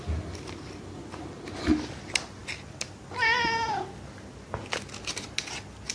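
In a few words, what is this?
cat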